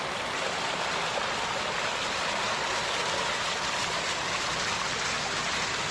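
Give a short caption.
A spring-fed mountain creek running full, a steady rush of water at a best-guess flow of about 150 gallons a minute.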